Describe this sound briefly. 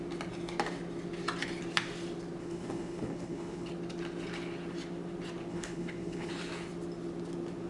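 Cardstock being folded along its score lines and creased with a bone folder: scattered soft rustles, taps and clicks against the table.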